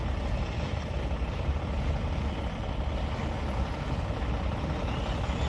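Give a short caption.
Semi-truck diesel engines running as the big rigs pull by.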